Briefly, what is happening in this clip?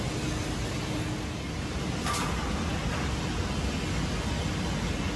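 CNC wood lathe with automatic sanding running.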